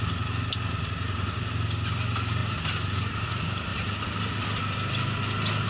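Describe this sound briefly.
Polaris RZR side-by-side's engine running steadily at low trail speed, heard from inside the open cab, with light rattling and clicking as it crawls over rough ground.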